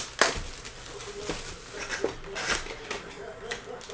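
Trading card box and its wrapping being handled and torn open: rustling and tearing with a few sharp knocks, the loudest about half a second in.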